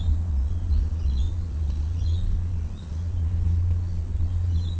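Steady low-pitched rumble, with faint short high-pitched chirps or squeaks about once a second.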